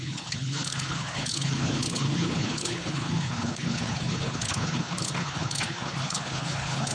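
Toyota Vios engine running steadily at idle, with scattered sharp metallic clicks over it at irregular intervals.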